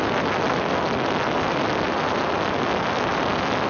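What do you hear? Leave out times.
Heavy wind noise blasting the microphone of an Apollo Ultra electric scooter at high speed on a downhill run.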